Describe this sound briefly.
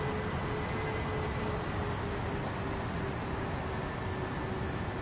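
Twin brushless motors and propellers of a Sonicmodell Binary RC plane running steadily in cruise over a rush of airflow, heard from the plane itself.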